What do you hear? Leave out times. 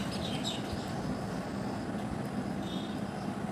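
Steady background rumble with a low hum.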